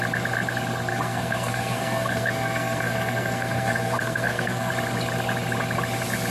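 Aquarium air pump humming steadily, with a fast, fine crackle of bubbling from the airline in the dip container.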